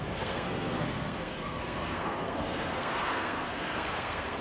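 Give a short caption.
Boeing 737-800 jet airliner's CFM56 engines running loud with a thin steady whine.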